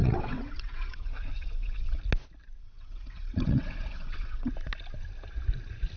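Underwater sound of a dog diving in a swimming pool, heard through a submerged camera: a loud muffled rush as it plunges in, then low gurgling and bubbling as it swims down to the floor, with one sharp click about two and a half seconds in.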